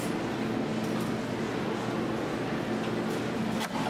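Steady hum of a soda fountain and store equipment, with a few light clicks and rustles as a paper cup is pulled from a cup dispenser. Just before the end comes a sharp click as the fountain valve is pushed and the drink begins to pour.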